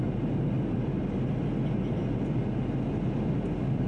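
Steady low rumble of a jet airliner in flight, heard from inside the cabin: engine and airflow noise, even and unbroken.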